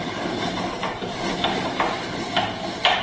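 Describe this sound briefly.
Scraping and rattling of metal parts, with irregular sharp clicks, as the milling machine's X-axis leadscrew is turned by hand to drive the table back against a board and press off the stuck end bearing mount.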